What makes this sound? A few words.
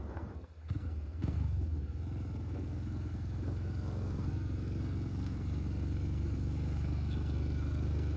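motorcycle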